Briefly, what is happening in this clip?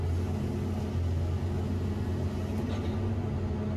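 Tigercat 234 knuckleboom loader's diesel engine running steadily under working load, with a few light knocks as the grapple handles logs.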